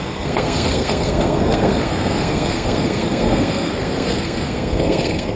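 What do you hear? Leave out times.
Wind rumbling on the microphone, a steady low noise.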